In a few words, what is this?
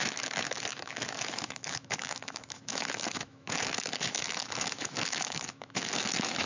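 plastic bag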